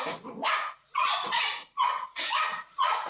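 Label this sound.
dog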